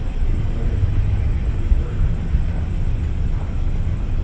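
Outdoor urban street ambience: a steady low rumble with no distinct events.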